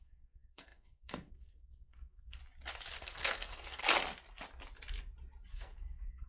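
Foil wrapper of a Panini Contenders baseball card pack crinkling as it is handled, loudest for about a second and a half starting around two and a half seconds in, after a few light taps.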